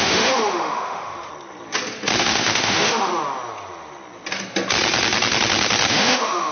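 Pneumatic impact wrench hammering on a truck's dual rear wheel nuts in three long rattling runs, easing off between them with its pitch sliding.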